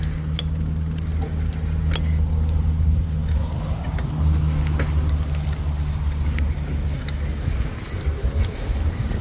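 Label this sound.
engine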